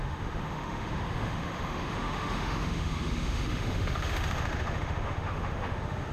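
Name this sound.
auto-rickshaw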